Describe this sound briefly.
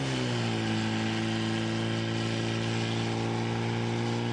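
Portable fire pump engine running hard while pumping water out to the hoses.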